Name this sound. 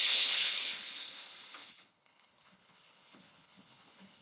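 steam locomotive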